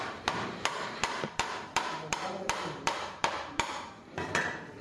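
A metal dough scraper chopping through a log of cookie dough and striking the granite counter. About a dozen sharp, even taps come at roughly three a second, then two more after a short pause.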